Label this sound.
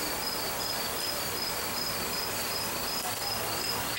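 cricket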